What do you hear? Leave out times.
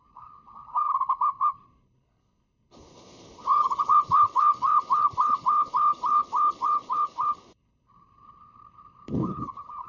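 Zebra dove (perkutut) singing.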